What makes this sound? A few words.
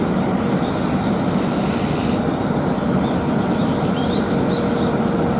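rail yard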